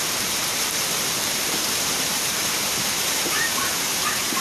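Muddy floodwater rushing down a street as a fast torrent: a loud, steady rush of water.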